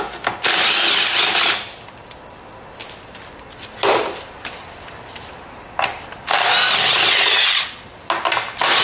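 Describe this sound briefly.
Handheld power tool spinning out the 8 mm bolts that hold the intake pipe on a Ford Ranger diesel engine.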